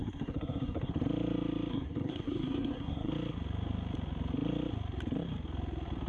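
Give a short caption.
Dirt bike engine running under load on a trail, its revs rising and falling constantly as the rider works the throttle.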